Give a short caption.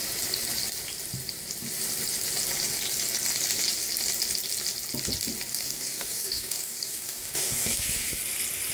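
Cubed eggplant sizzling as it fries in hot oil in a nonstick pan, with a few light scrapes and taps of a silicone spatula stirring the cubes.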